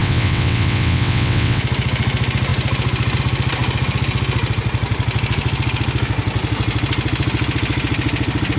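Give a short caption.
Italika FT125's 125 cc single-cylinder four-stroke engine kick-started, the electric start not working.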